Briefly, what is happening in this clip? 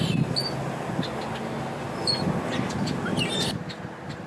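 Car windshield wiper blades squeaking across wet glass.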